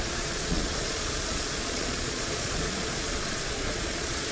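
Red curry sauce simmering in a frying pan over a gas burner: a steady, even sizzling hiss.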